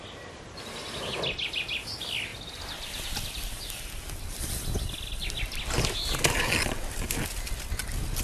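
A dry-grass tinder bundle burning in a fire pit, crackling and popping irregularly with a low rush of flame; the crackling grows denser and louder from about a second in as the flames take hold.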